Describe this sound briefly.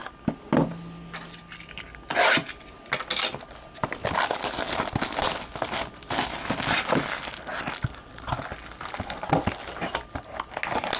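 A trading-card pack wrapper being torn and crinkled open by gloved hands, with a few sharp knocks along the way.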